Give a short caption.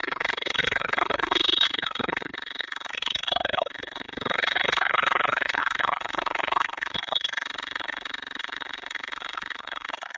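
Indoor volleyball play in a large echoing hall: bursts of shouting and cheering from players and spectators, with short high squeaks and sharp hits scattered through.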